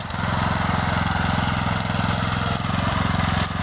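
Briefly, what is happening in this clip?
Grillo G110 walk-behind tractor's engine running steadily under load as it pushes a buck rake through windrowed hay.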